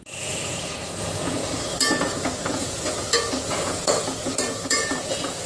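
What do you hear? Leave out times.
Chopped onions and tomatoes frying in oil in a metal pot, sizzling steadily.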